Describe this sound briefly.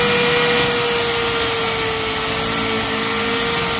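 A handheld rotary grinder with a small cutting disc grinds new teeth into the worn splines of a motorcycle engine's sprocket shaft.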